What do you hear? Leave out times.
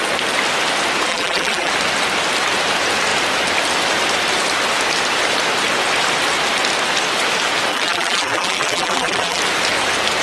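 Heavy rain falling: a steady, dense hiss with scattered sharper splats of individual drops.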